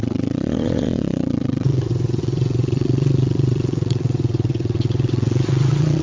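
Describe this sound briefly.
Chinese 250cc ATV quad bike engine running under way, its pitch rising and falling as the throttle is opened and eased off.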